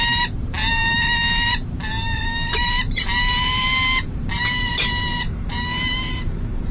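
Peregrine falcon calling close to the microphone: a series of about six drawn-out calls, each under a second and rising slightly in pitch. A couple of sharp clicks come through, the louder one about four and a half seconds in, over a steady low hum of city noise.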